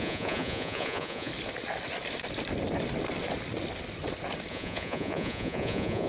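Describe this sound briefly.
Mountain bike running down a rough forest singletrack, with tyres rolling over dirt, roots and rocks. The bike rattles and knocks irregularly over the bumps, with a rushing noise that swells and fades with speed.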